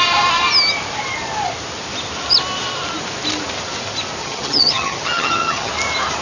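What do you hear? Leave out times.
Farm animal bleating.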